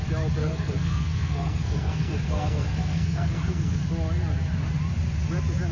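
Steady low rumble of production sedan race car engines running at parade pace, with indistinct voices talking over it.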